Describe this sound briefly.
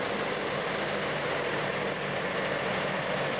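Sterling rubbish truck at work: the diesel engine runs steadily under a hydraulic whine as the loader bucket lifts and tips its load into the body, with air-brake hisses.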